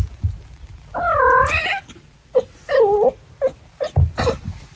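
Four-week-old kittens mewing: a longer wavering mew about a second in and a shorter one around three seconds, with a few brief squeaks. Sharp low thumps from the kittens' scuffling come at the start and about four seconds in, the one near four seconds being the loudest sound.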